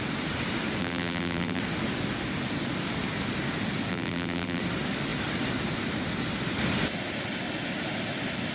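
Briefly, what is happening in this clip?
Swollen river in flood.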